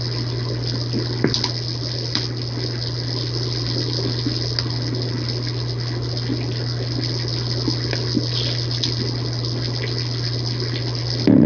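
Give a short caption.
Sound picked up by a microphone lowered about 25 to 30 m down a borehole: a steady low hum and a water-like rushing.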